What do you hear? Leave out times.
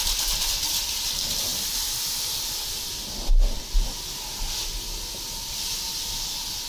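High-pressure drain-jetting water spraying with a steady hiss, throwing up a white mist.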